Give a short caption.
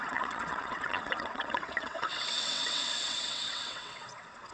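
Scuba diver breathing through a regulator underwater.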